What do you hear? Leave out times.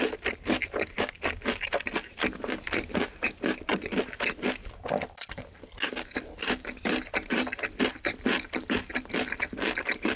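Close-miked chewing of a mouthful of food: rapid, wet mouth clicks and crackles with brief pauses.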